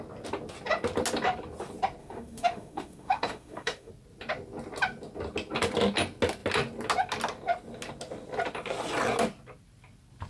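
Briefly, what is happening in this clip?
Manual die-cutting machine being cranked by hand, its cutting plates and die rolling through the rollers: a run of irregular clicks and small knocks.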